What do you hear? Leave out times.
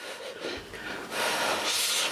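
Noisy mouth breathing of a person eating a bite of food.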